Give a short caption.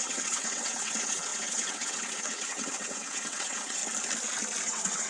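Water running steadily into a rock fish pond as it is refilled, a constant gushing splash.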